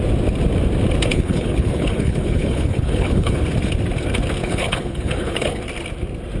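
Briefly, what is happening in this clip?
Wind buffeting an action camera's microphone while a mountain bike rides a bumpy dirt singletrack.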